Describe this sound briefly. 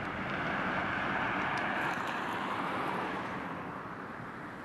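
Road traffic.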